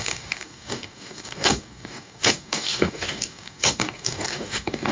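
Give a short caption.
Glossy slime being kneaded and stretched by hand: irregular crackling clicks and pops, some coming in quick clusters.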